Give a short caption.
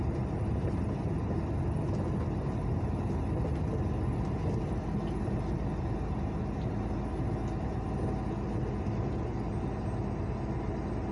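Steady road noise of a vehicle cruising on a highway: a constant engine hum under the rush of tyres on asphalt, unchanging throughout.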